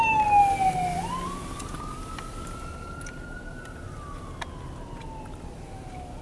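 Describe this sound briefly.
Police SUV siren on a slow wail.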